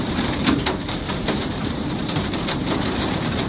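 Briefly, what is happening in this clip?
Heavy storm rain and hail pelting a window pane: a dense steady hiss with many scattered sharp ticks of hailstones and drops striking the glass.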